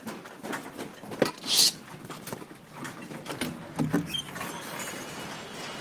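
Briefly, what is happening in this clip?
Irregular knocking and rattling of loose objects in a room shaken by a strong earthquake, mixed with the rubbing and bumping of a handheld phone.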